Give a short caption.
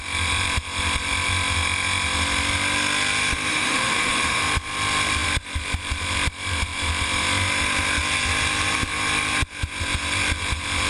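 Racing go-kart engine heard from an onboard camera, running hard at high revs lap after lap.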